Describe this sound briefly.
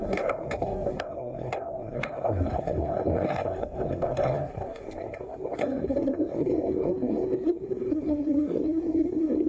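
Underwater wet welding in a flooded tank: a steady muffled rumble.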